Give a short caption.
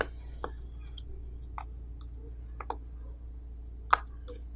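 Bubbles of a silicone pop-it fidget toy being pressed in with fingertips, each giving a sharp pop.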